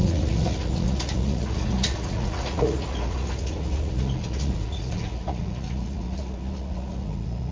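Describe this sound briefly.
Hyundai Excel hill-climb car's four-cylinder engine running at low revs, heard from inside the roll-caged cabin as the car is driven slowly.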